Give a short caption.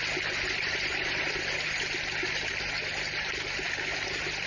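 Shallow stream running over stones: a steady trickling babble of water.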